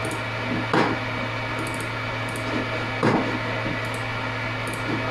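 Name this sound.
computer mouse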